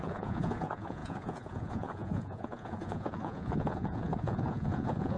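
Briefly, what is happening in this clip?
Hooves of a pair of Friesian horses clip-clopping on a dirt and gravel lane as they pull a carriage, with the carriage rattling along behind them: a continuous run of irregular knocks and clatter.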